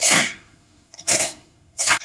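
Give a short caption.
Mercedes-Euklid Model 1 mechanical calculator's mechanism being worked by hand: a light click.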